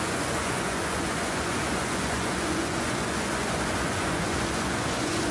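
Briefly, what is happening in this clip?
Conveyor car wash tunnel running: a steady rush of water spray and spinning cloth wash brushes scrubbing a foam-covered car.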